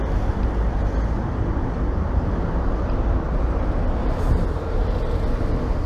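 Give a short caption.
Steady road traffic passing close alongside: car, bus and truck engines with tyre noise.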